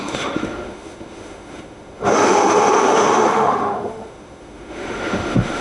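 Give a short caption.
A man breathing heavily: a long breath.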